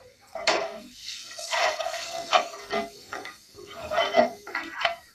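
Steel spoon stirring and scraping a spiced onion-and-tomato masala around a non-stick frying pan in quick, irregular strokes, with a sharp clink of spoon on pan at the start.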